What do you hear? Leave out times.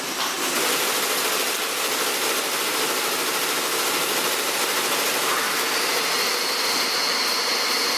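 Tajima multi-head embroidery machine running, its needles stitching at high speed in a dense, steady clatter.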